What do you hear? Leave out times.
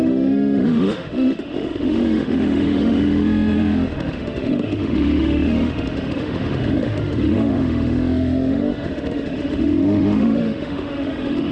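Dirt bike engine being ridden off-road, revving up and falling back again and again as the throttle opens and closes, with brief drops in between.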